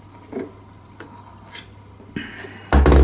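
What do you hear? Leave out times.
Mostly quiet, with faint light clicks as the pressure cooker's lid is lifted off.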